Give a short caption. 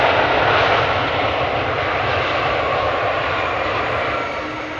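Boeing 767-300ER's twin jet engines during its landing roll.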